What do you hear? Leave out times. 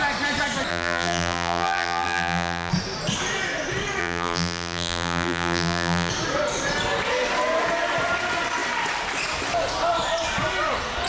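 Basketball dribbled on a hardwood court, the bounces echoing in a large gym, over continual voices of players and spectators.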